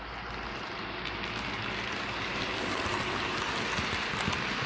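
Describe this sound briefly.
OO gauge model freight train of EWS wagons running past on the model track.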